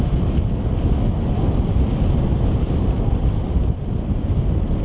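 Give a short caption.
Airflow of a hang glider in flight buffeting the microphone: a steady, loud rush of wind, heaviest in the low rumble.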